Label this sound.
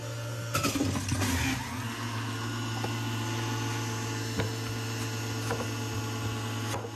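juicer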